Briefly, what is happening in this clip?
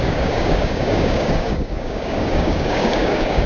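Small sea waves breaking and washing over a rocky shore, with wind buffeting the microphone as a steady low rumble.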